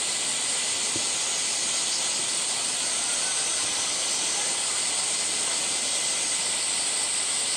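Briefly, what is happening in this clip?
Summer cicada chorus: a steady, high, sizzling hiss that holds unchanged throughout, with a few faint soft clicks scattered through it.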